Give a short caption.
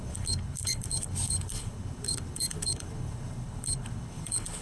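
Clusters of short, sharp clicks, irregularly spaced, over a low steady hum.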